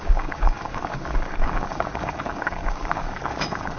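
Water at a rolling boil in a pot on the stove: steady bubbling with many small pops.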